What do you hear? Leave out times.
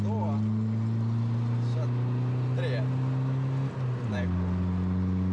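Volkswagen Passat engine with a freshly remapped ECU, heard from inside the cabin, accelerating hard through the gears.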